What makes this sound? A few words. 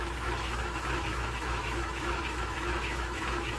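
motor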